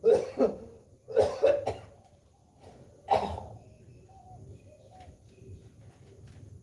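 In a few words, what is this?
cough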